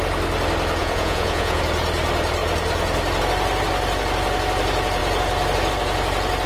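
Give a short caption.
A few faint clicks and knocks.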